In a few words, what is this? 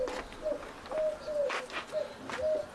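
dove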